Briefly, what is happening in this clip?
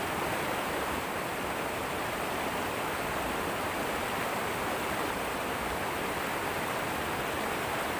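Shallow river rapids rushing over rocks: a loud, steady wash of water.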